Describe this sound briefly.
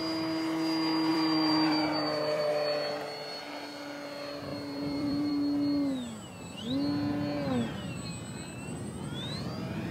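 Electric motor and propeller of an XFly GlaStar RC model plane in flight: a steady buzzing drone with a high whine above it, swelling and fading as the plane passes back and forth.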